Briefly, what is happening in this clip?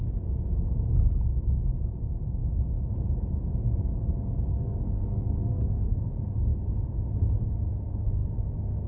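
Steady low rumble of a car's engine and tyres on a snow-covered highway, heard from inside the cabin, with faint engine tones slowly drifting in pitch.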